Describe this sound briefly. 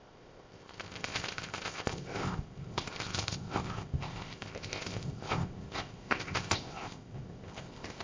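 Crunchy slime packed with beads and tiny plastic cups and bags being squeezed and pressed in the hands.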